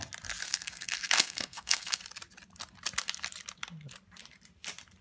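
Foil Pokémon booster pack wrapper crinkling as it is torn open by hand: a dense crackle, loudest about a second in, thinning to scattered crinkles after about three and a half seconds.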